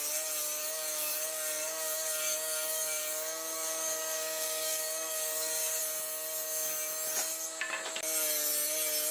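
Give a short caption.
Electric woodworking machinery running with a steady motor hum and the hiss of cutters working wood.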